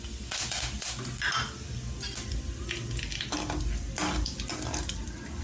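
Curry leaves dropped into hot oil with cumin seeds in a kadhai, spluttering and popping: a cluster of loud sharp pops in the first two seconds, then lighter crackling. A steel spoon stirs and scrapes the pan.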